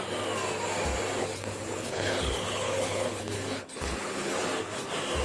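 Horizontal metal-cutting band saw running, its electric motor humming steadily as the blade cuts through steel bar stock.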